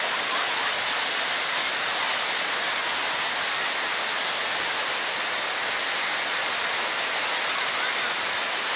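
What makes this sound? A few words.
floodwater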